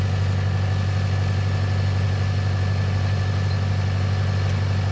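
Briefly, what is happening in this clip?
Case 580K backhoe's four-cylinder turbo diesel engine running, its pitch shifting a few times.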